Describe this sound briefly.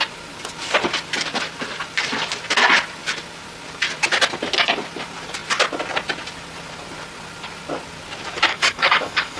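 Scattered, irregular clicks and clanks of hand tools and metal parts being handled in a pickup truck's engine bay.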